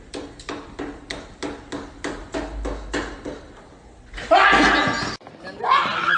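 A dozen or so sharp clicks at an even pace of about four a second, then a sudden loud yell lasting about a second, with shorter voice sounds after it.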